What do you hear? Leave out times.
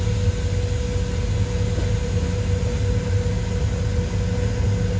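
A PKP Cargo ET22 six-axle electric freight locomotive running slowly, heard from the cab. There is a steady low rumble with a constant hum, and a few sharp clicks as the wheels cross rail joints and points.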